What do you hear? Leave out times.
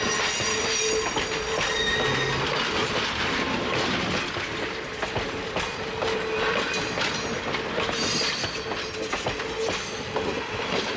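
Steel wheels of passenger cars rolling past on a curve: clattering over the rails with a steady flange squeal.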